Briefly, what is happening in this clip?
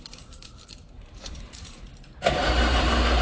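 Metal chain on a skinning gambrel clinking and jingling as a hanging raccoon carcass is handled, with scattered small knocks.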